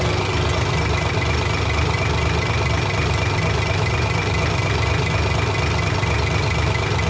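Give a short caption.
Diesel injection-pump test bench running, its drive spinning an inline injection pump for a Mercedes-Benz OM352A diesel during calibration, with a steady machine hum and whine.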